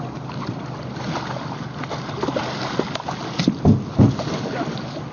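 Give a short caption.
A large hooked fish thrashing and splashing at the surface beside an aluminum boat as it is netted, over steady river and wind noise.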